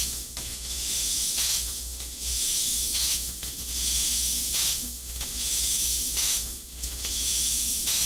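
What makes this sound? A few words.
ASMR tools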